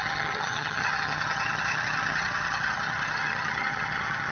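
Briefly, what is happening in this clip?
New Holland 3230 TX Plus tractor's three-cylinder diesel engine running steadily as the tractor works the field.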